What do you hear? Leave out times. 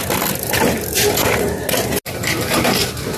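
Loose gravel crunching and crackling in quick irregular clicks under bicycle tyres and footsteps.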